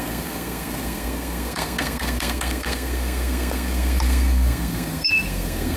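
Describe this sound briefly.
A quick run of about six clicks.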